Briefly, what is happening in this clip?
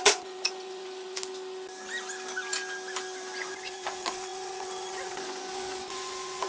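Hammer knocking wooden cabinet frames and panels into place.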